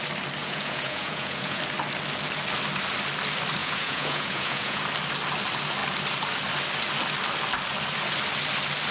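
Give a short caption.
Busy commercial Chinese kitchen: a steady rushing, hissing noise over a steady low hum of burners and extractor fans.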